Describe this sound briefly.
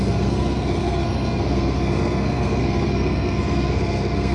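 Trolleybus heard from inside the passenger cabin: a steady machine hum over a low rumble.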